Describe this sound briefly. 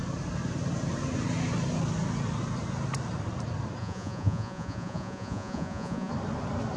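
Road traffic.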